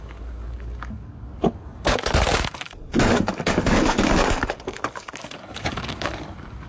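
Rigid plastic cracking and shattering under a slowly rolling car tyre: a few light clicks, then two loud bursts of dense sharp cracks about two and four seconds in, dying away to a few scattered crackles.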